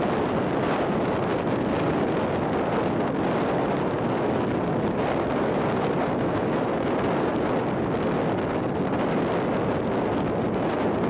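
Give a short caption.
Wind rushing over the microphone of a camera on a motorcycle moving at road speed, a steady loud rush mixed with road and engine noise.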